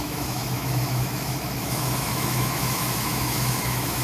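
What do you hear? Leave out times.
Inside an MTR M-Train car running through a tunnel: the steady rumble of wheels and running gear.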